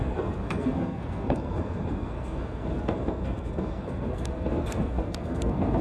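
Shonan Monorail suspended (SAFEGE) car running along its overhead track, heard from inside the cab: a steady rumble with scattered sharp clicks and rattles, more of them in the second half.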